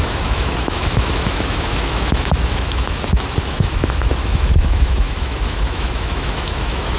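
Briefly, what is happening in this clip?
Heavy rain falling steadily, with scattered sharp close taps.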